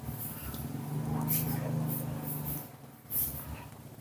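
Metal spoon scraping the soft flesh of a ripe papaya in a few short strokes, under a man's steady humming that dies away near the end.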